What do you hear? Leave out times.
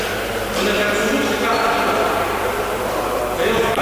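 Echoing sports-hall ambience during a basketball timeout: faint, indistinct voices with occasional basketball bounces on the wooden court.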